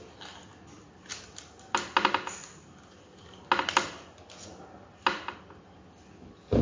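Metal spoons clinking against each other and against a stainless steel pot while cookie dough is scooped out, in three short runs of sharp clicks. A dull thump near the end is the loudest sound.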